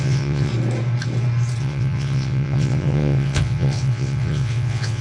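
A steady low hum, with faint small sticky mouth sounds and rustles of a baby eating puto maya sticky rice from a banana-leaf wrapper, and one sharp click a little past halfway.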